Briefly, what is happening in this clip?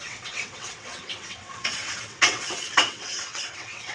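Metal spatula clanking and scraping against a non-stick wok while egg is stir-fried, in repeated sharp knocks.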